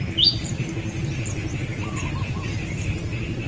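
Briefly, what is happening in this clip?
Outdoor woodland ambience.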